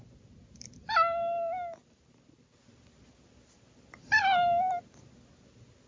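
Tabby cat meowing twice, about three seconds apart, each meow short and held at a steady pitch: attention-seeking meows, begging for affection.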